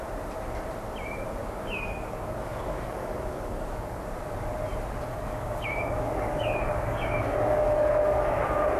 Glorieta, NM, so called USA - GLORIETA summer evening 2
more of the evening.......